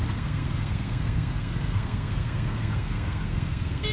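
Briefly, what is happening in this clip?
Street traffic noise: a steady rumble of passing vehicles.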